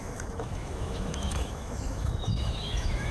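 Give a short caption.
Sheep grazing in long grass, with a few sharp clicks.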